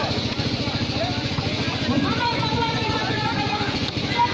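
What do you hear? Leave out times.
An engine running steadily, with an even, rapid pulse, under a crowd's chatter.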